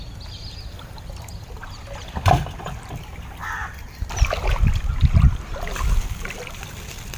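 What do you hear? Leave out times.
Shallow water sloshing and trickling as a fish is worked out of a gill net by hand.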